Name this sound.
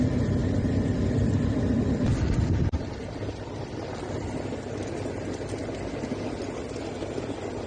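car engine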